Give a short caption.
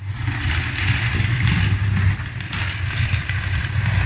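Lego 12V electric train running along plastic track: a steady motor hum with a thin high whine over it and the rattle of the wheels, after a sharp knock just as it starts.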